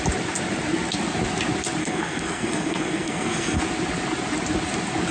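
Food simmering quietly in a pan or pot, a faint steady bubbling hiss, with a few light clicks scattered through it.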